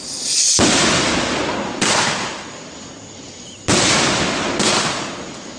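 Aerial firework shells going off: five sharp booms, unevenly spaced a second or two apart, each fading out in a long echoing tail.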